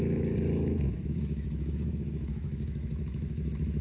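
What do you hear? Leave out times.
Side-by-side UTV engine revving under load during a cable recovery out of deep water.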